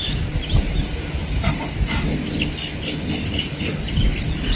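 Scattered short bird chirps over a low, steady rumble.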